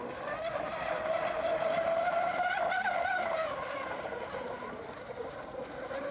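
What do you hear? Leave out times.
Radio-controlled model speedboat's motor running flat out, a high-pitched whine that rises and falls in pitch several times as the boat speeds past and turns.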